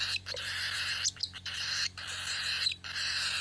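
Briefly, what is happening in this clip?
Hand-fed cockatiel chick begging for food as it is fed from a syringe: a harsh, hissing food call kept up almost without let-up, broken by many short pauses.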